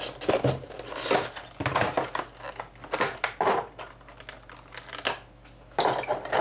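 Clear plastic blister tray being pulled from a cardboard box and handled, crackling and clacking irregularly, with the loudest run of crinkling near the end.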